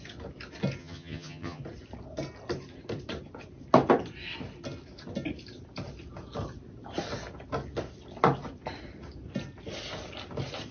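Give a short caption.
Two people eating rice and egg curry by hand from stainless steel plates: wet squelching as fingers mix and scoop the rice, chewing and lip-smacking, and scattered light clinks and knocks on the metal plates, a few of them louder.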